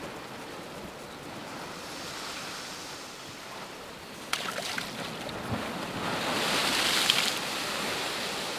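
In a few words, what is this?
ocean waves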